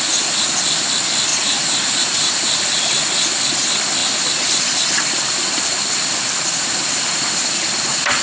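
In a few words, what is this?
hand tool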